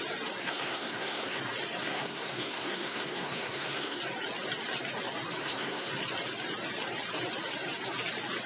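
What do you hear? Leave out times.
Steady rain pattering on a tiled roof, a dense, even patter that holds at the same level throughout.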